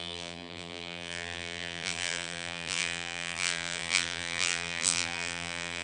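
Hand-pushed plastic toy car's gears ratcheting as it is worked by hand on a plywood board: a series of six or seven sharp clicks, uneven and about half a second apart, starting about two seconds in.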